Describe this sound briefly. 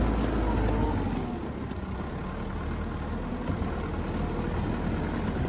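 Wheeled loader's engine running under load as the machine drives over crushed stone.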